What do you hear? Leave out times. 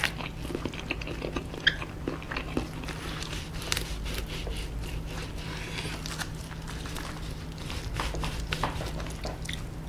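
Close-miked biting and chewing of roast pork knuckle, its crisp crackling skin crunching in sharp, irregular crackles, with a faint steady hum underneath.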